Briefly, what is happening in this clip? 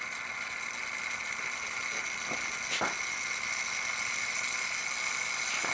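Electrical buzz from the variac-powered, water-filled CRT electron-gun setup: a steady hum of several tones that grows steadily louder.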